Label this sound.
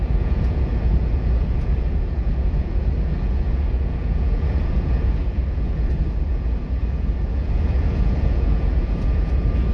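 bus engine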